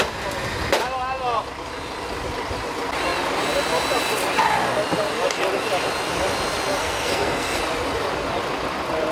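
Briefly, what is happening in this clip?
A heavy vehicle engine running steadily under voices talking.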